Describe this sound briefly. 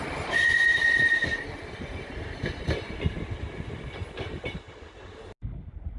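RA1 diesel railbus passing close at low speed, its wheels knocking over the rail joints.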